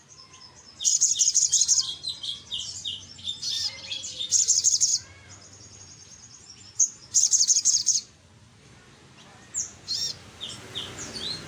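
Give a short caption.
Sunbird (sogok ontong) singing in loud bursts of rapid, high-pitched twittering trills and chirps, with short pauses between bursts.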